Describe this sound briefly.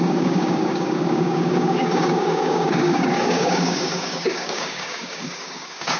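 Small electric motors of a motorized LEGO Technic excavator whirring steadily as it hoists a LEGO train car on a chain.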